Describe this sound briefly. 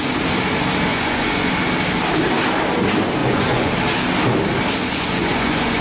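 Apple processing machine running: a loud, steady mechanical din with a low hum and irregular knocks and clatters.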